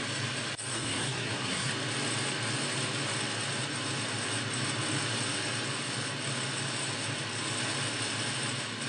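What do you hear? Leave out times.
Boxford metal-turning lathe running under power, its motor and gear train giving a steady hum and whine while the tool takes a light cut on a thin workpiece.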